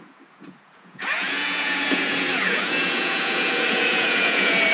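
Cordless drill driving a construction screw with a T25 bit into a 2x4, starting about a second in and running steadily for about four and a half seconds, its motor whine dipping once and falling as the screw drives home.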